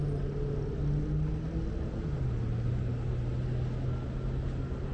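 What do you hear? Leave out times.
Street traffic: cars running past in a steady low rumble.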